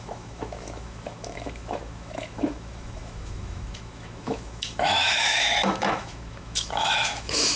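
A person gulping a drink from a glass beer mug in a run of small swallows, then a loud breathy exhale about four and a half seconds in and two sharp knocks of the glass mug set down on the table shortly after.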